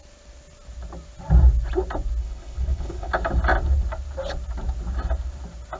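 Water lapping and splashing in small irregular slaps against the bow of a small sailboat moving through calm water, with a low wind rumble on the microphone that swells about a second in.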